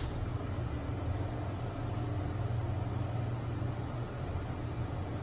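Schindler 5000 machine-room-less traction lift car travelling down one floor at 1 m/s, giving a steady low hum. A brief hiss at the very start.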